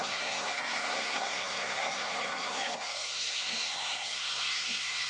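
Arclight CNC plasma table's torch cutting a bracket from metal plate: a loud, steady hiss of the plasma arc and air, dipping briefly about halfway through.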